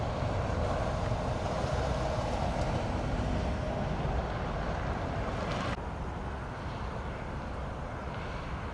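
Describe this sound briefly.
Steady roar of freeway traffic with wind on the microphone.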